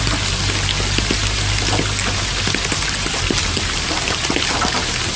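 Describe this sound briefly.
Steady rain falling, with many individual drops ticking on a surface over a low rumble.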